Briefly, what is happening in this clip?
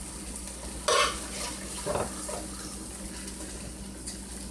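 Kitchen utensils and cookware clattering as browned beef short ribs are moved from a frying pan into a crock pot: a few separate clanks and scrapes.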